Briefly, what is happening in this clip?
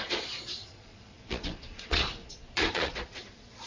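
A metal baking sheet of cookies being taken out of the oven and set down on the gas stove's grates: a few scrapes.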